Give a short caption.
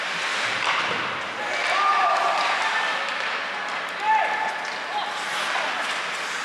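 Ice hockey play in a rink: sharp cracks of sticks on the puck and the puck hitting the boards.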